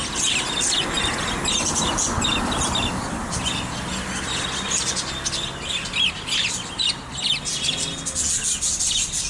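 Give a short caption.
A flock of budgerigars chattering, many short high chirps overlapping without pause.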